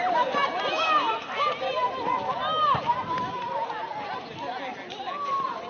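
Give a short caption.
Young netball players calling and shouting to each other during play, in many short, high-pitched calls.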